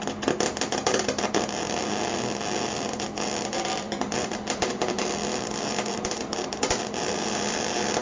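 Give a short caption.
Arc welding on a steel frame: a steady crackling sizzle over a constant low hum.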